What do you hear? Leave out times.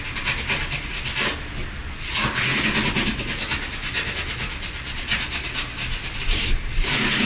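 Paintbrush cutting in paint along the wall at the ceiling line: faint, quick scratchy brush strokes in runs.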